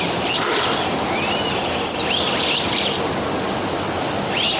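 Small birds chirping in short, repeated calls over a steady high-pitched insect drone.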